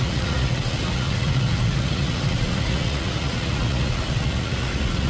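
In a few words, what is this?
vehicle engine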